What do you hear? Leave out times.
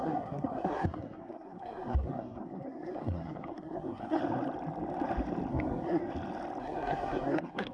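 Muffled underwater noise picked up by a submerged camera: a steady watery rumble.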